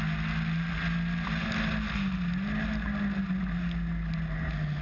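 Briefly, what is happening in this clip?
Caterham R300 Superlight's four-cylinder engine at race speed, heard from on board, its revs climbing and dropping again and again through gear changes and corners. A steady hiss of wind and spray from the soaking wet track runs underneath.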